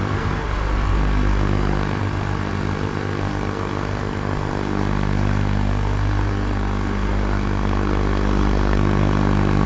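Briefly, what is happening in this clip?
Big diesel engine of a Caterpillar off-highway dump truck running close by.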